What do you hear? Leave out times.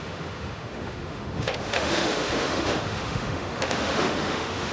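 Wind and sea on a sailing yacht under way in strong wind: wind buffeting the microphone over steady wave noise.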